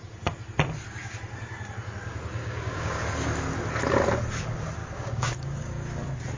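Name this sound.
engine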